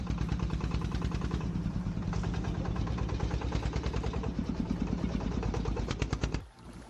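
Thai farm truck's single-cylinder diesel engine chugging with a rapid, even putt-putt as it drives up and passes close by, then cutting off suddenly near the end.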